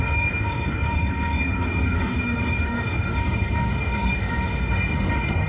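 Railroad grade-crossing warning bell ringing in a fast, steady rhythm of about three dings a second over a low rumble.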